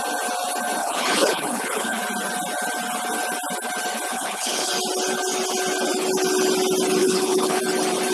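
Five-axis CNC machining centre running: a steady mechanical hiss with a faint high whine, and a lower steady tone joining about halfway through.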